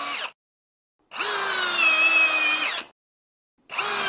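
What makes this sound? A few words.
cordless drill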